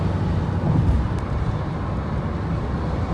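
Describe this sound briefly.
Steady low rumble of a car on the move, heard from inside the cabin, with a few faint clicks.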